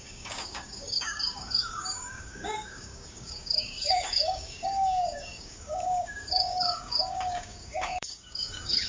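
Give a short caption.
Birds calling and insects chirping.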